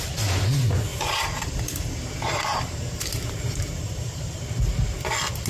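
A few short scrapes and light clatters of a dish tipped against the rim of a pot as rolled dumpling strips are slid into the strawberries.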